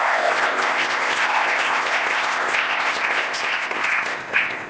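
Audience applauding, with a few whoops in the first moments, the clapping dying away near the end.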